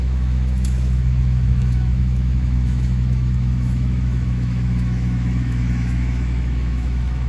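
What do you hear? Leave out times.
An engine running steadily, a low even drone, with a few sharp knocks of a shovel against a wheelbarrow.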